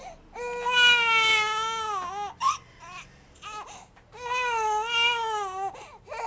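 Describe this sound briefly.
Two-month-old baby crying.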